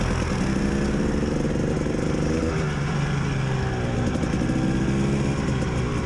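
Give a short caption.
Off-road motorcycle engine being ridden, its pitch rising and falling several times as the throttle is opened and eased.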